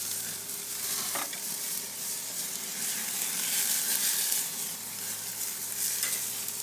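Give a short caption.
Leg of lamb sizzling and crackling on the grate of a Kamado Joe charcoal grill, basted with ghee and sauce and being blackened over flaring coals, with a steady spitting hiss.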